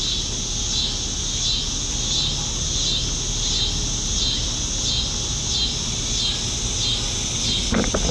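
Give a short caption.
Cottontail rabbit biting and crunching a carrot close to the microphone, in short bouts.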